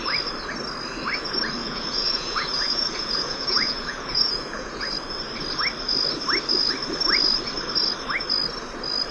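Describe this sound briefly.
Rainforest insect chorus: a steady high-pitched trill with many short chirps scattered through it.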